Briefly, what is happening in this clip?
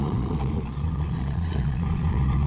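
JCB 4DX backhoe loader's diesel engine running as the machine works.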